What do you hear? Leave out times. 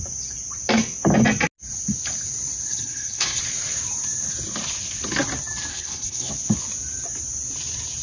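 Steady high-pitched insect drone of a tropical forest, with scattered short knocks and handling noises.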